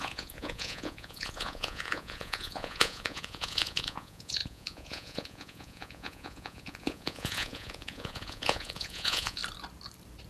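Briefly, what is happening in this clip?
Close-miked eating of cooked artichoke leaves: leaves bitten and drawn through the teeth and chewed, with irregular wet clicks and small crunches.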